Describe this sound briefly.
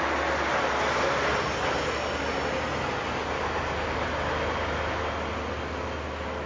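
Diesel engine and tyres of a Faun BKF35-4 four-axle recovery crane truck driving past and away at low speed. A steady running sound that slowly fades as it moves off.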